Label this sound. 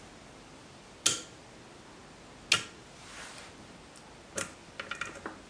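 relay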